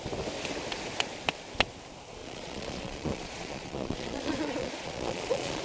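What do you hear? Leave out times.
Beach ambience: a steady wash of surf with wind buffeting the microphone.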